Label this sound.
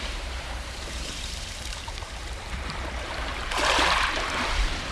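waves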